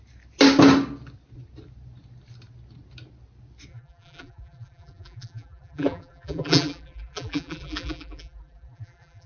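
Metal clanks and clicks of a wrench and small-engine parts being handled and set down on a steel workbench. A loud double clank comes about half a second in, two more sharp knocks come past the middle, then a few light clicks.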